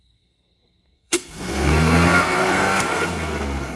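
Rebuilt Fiat-Allis excavator starter motor run on the bench: a sharp click about a second in, then the motor winds up to speed within about a second and keeps spinning with a steady whir. It is working again on its cleaned commutator and new brushes.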